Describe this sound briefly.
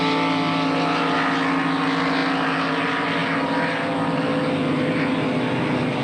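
Racing powerboat engine running at speed: a loud, steady drone that holds its pitch.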